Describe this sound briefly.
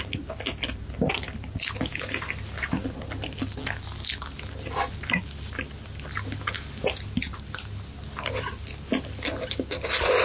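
Close-miked chewing of soft mango cake with whipped cream: a steady run of wet mouth clicks and smacks.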